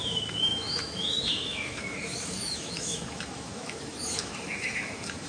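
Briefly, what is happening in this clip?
Birds calling: several thin whistled calls and chirps, some gliding up and down in pitch, over a faint steady outdoor background.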